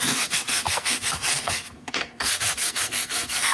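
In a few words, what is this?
scrub brush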